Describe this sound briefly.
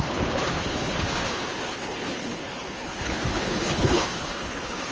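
Sea surf washing onto a sandy beach.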